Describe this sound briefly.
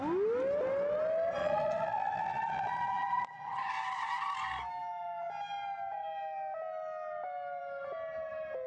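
Wind-up warning siren, like a tornado siren.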